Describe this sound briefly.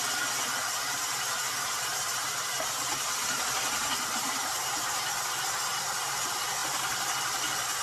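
Steady mechanical hum of a running machine.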